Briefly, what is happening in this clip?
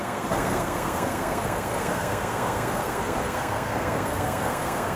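Steady city street traffic: cars and engines running and tyres rolling as vehicles drive by in slow traffic.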